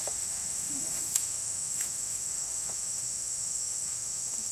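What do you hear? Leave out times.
Steady high-pitched drone of an insect chorus in the trees.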